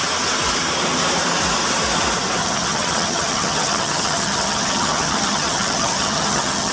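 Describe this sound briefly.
Water rushing steadily through a newly fitted float valve into a cistern tank, with the valve open as the float is still low.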